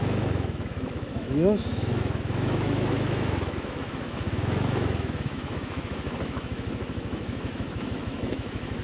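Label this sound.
motorcycle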